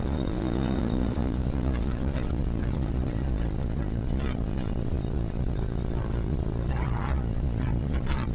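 Motorstar Z250R cafe racer motorcycle under way, its engine running steadily beneath a constant rush of riding noise, with a few brief higher noises near the end.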